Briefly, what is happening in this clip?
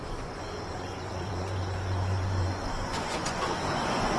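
A motor vehicle's engine running, a low steady hum that grows gradually louder as it approaches.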